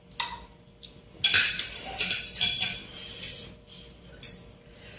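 Metal spoons clinking against ceramic bowls and plates while eating: a string of short, light clinks, the loudest about one and a half seconds in and at the end.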